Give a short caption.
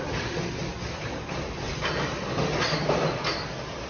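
Shopping trolley rolling and rattling along a store aisle, growing louder.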